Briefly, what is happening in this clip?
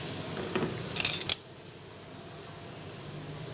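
Breadcrumb-coated corn dogs sizzling in hot oil in a frying pan: a steady crackling hiss.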